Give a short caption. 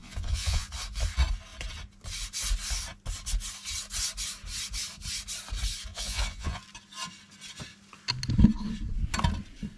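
A vinyl sticker being rubbed down by hand onto a motorcycle windshield: a few scattered clicks.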